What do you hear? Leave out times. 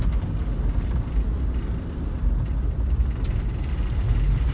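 Vehicle driving along a snow-covered track, heard from inside the cab: a steady low rumble of engine and tyres, with a few brief knocks and rattles.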